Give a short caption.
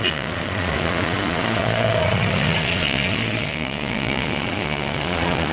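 Busy road traffic close by: trucks, cars and motorcycles passing with their engines running, a steady loud wash of engine and tyre noise.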